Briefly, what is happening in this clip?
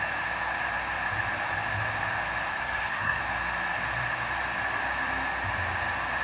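Hoyoma HTHG-2000C 2000 W heat gun running steadily: a rush of blown air with a steady high whine through it.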